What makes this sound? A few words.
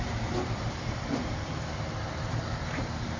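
truck engine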